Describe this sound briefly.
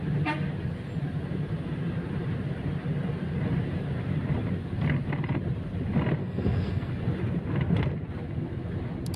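Engine and road noise of a moving bus, heard from inside, with a steady low drone throughout.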